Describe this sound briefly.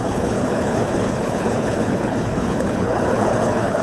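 Car cruising at highway speed, heard from inside the cabin: a steady, unchanging mix of engine, tyre and wind noise.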